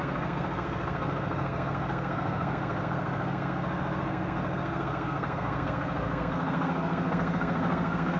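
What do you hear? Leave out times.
Super Kama 14 HP single-cylinder diesel engine running steadily on its break-in run.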